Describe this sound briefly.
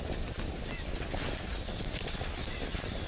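Forest ambience picked up by a stork-nest webcam microphone: a steady low rumble, with scattered short, high ticks and chirps over it.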